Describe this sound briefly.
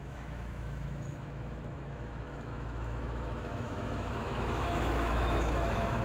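Road traffic with a steady low engine rumble.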